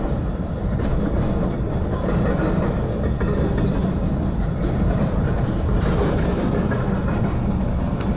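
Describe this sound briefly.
Freight cars of a CSX train rolling past at a grade crossing.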